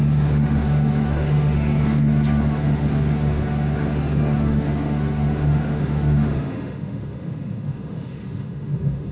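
Canal tour boat's engine running with a steady low drone, which drops away sharply about six and a half seconds in as the engine is throttled back.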